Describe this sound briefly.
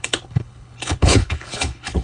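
A large picture book being handled and its pages turned: a few short papery rustles and taps.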